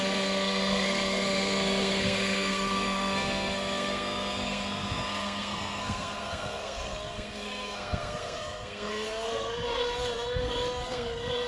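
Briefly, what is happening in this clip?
Align T-Rex 700 Nitro RC helicopter's two-stroke nitro engine and rotor running.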